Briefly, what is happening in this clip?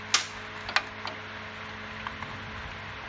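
Metal hand tools and small parts clinking: scattered sharp clicks and a few brief ringing clinks as the sprocket cover bolts are undone by hand with a T-bar, over a steady low hum.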